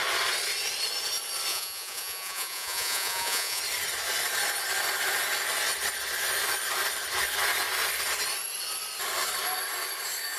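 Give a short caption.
A power-driven rotary wire brush scrubbing rust off the pitted steel of a mortar part held in a vise.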